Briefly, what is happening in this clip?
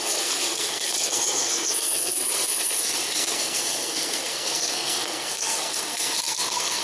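Outdoor forest ambience: a steady faint hiss with scattered high bird chirps and a few small sharp clicks.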